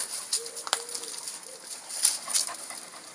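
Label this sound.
pigeon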